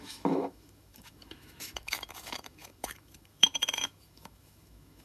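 Small metal watchmaker's tools being handled on the bench: light clicks and scrapes, then a quick cluster of bright, ringing metallic clinks about three and a half seconds in.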